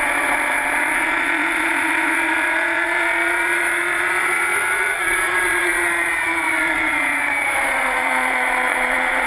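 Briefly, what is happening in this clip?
Racing motorcycle's engine heard from onboard at high revs.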